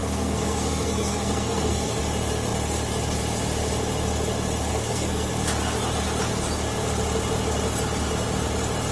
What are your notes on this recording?
Cooling unit of a refrigerated lorry being unloaded. A daily nuisance here. Noise and diesel fumes for 45 minutes each time. Roland Wearpro mics and MOTU traveler MK3 audio interface.